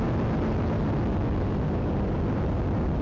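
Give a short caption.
2022 Triumph Tiger 1200 GT Pro's three-cylinder engine pulling hard near 200 km/h under heavy wind rush on the microphone.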